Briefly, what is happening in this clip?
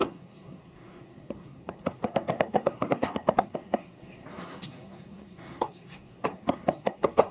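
Stylus tip tapping on a tablet's glass screen: sharp, irregular clicks.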